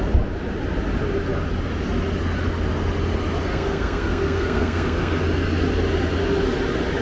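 Steady low rumble of vehicle noise, with a brief thump about half a second in.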